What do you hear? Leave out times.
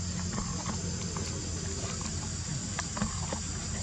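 Steady high-pitched drone of insects in the trees, with a low steady hum underneath and scattered small clicks and taps.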